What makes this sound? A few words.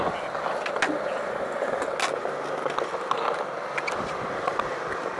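skateboard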